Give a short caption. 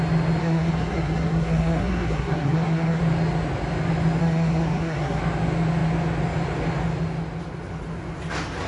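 Commercial bakery machinery, such as a conveyor bread oven, running with a steady low hum over a wash of noise.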